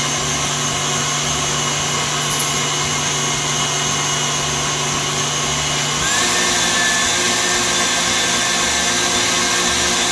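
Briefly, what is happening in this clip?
Electric stand mixer running steadily, its wire whisk whipping egg whites and sugar into a stiff-peak meringue in a steel bowl.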